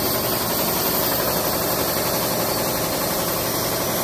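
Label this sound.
workshop ambience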